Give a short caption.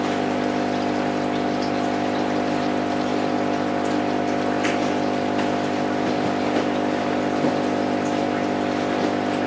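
Steady hum of an aquarium air pump, with water bubbling from the air stone in the tank. A few faint clicks come through.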